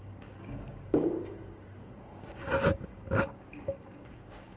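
A few short clicks and scrapes, about half a second to a second apart, from hands working a scooter's handlebar brake lever and its cable.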